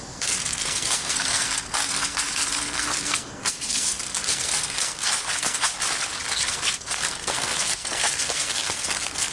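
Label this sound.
aluminium foil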